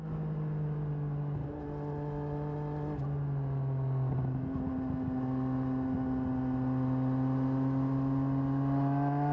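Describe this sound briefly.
Yamaha Tracer 900 GT's inline three-cylinder engine through a LeoVince aftermarket exhaust, under way on the road. Its pitch climbs slowly under throttle.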